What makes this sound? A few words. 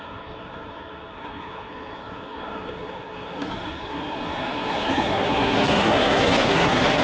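diesel locomotive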